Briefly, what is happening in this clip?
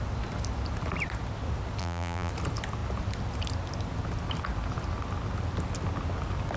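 Ducklings feeding: scattered small clicks and taps of bills pecking at feed, the plastic waterer and the wood-shavings bedding, with a few sharper clicks. A steady low hum sits underneath.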